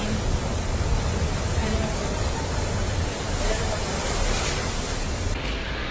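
Typhoon-force wind and driving rain, a loud, steady rush of noise battering the microphone, with faint voices now and then underneath.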